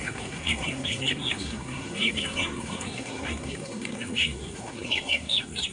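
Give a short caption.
Domestic hens clucking and calling in short, quick notes as they feed.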